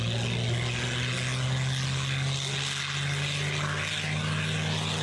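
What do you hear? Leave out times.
Piston engines of WWII propeller aircraft running on the runway, a P-51 Mustang's among them.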